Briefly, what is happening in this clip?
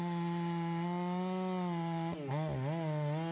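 Stihl 500i fuel-injected two-stroke chainsaw running at full throttle, cutting into a wooden stump with a square-ground semi-skip chain.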